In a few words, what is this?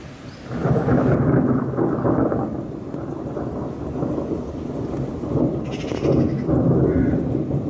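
thunder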